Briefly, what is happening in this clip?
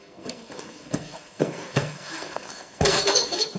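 Cardboard box being knocked and rustled, a run of scrapes and thumps.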